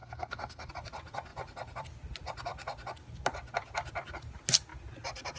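Scratching the coating off an instant lottery scratch ticket with a flat metal tool held in the fingers: rapid short strokes, several a second, with brief pauses and one sharper scrape about four and a half seconds in.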